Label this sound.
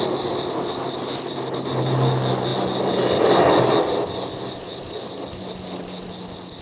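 car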